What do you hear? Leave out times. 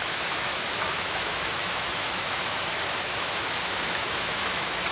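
Heavy typhoon rain falling steadily on a lawn and garden: an even hiss with a few faint drop taps.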